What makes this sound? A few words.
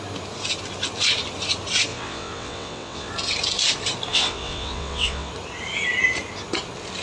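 bird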